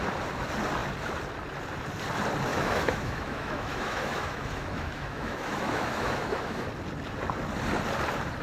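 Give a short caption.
Water rushing and splashing along a sailboat's bow and hull as it sails under way, with wind buffeting the microphone.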